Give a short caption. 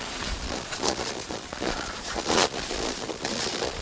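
Short steel pipe and angle-iron offcuts clinking and knocking against each other and a metal table as they are handled, in a handful of separate knocks.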